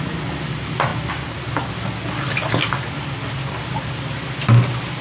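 Raw chicken pieces pushed by hand from a plastic bowl into a pot of spiced water: wet squishing and dripping with a few small knocks, then one louder knock near the end. A steady low hum runs underneath.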